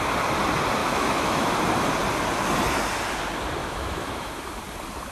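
Rushing seawater among rocks at the shoreline: a noisy wash that swells for about three seconds and then eases off.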